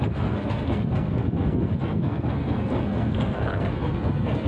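Wind buffeting a phone microphone on a small boat at sea: a loud, steady low rumble.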